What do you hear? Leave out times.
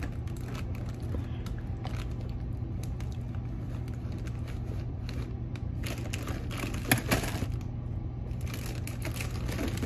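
Thin clear plastic crinkling and rustling as it is handled and pulled apart. It comes in bouts through the last two-thirds.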